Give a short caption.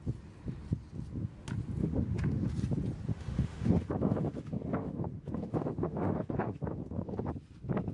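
Hands working potting soil and thin clear plastic cups close to the microphone.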